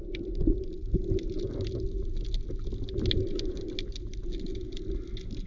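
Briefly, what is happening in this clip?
Underwater sound picked up by a camera below the surface: a steady low hum over water noise, with scattered faint clicks and crackles.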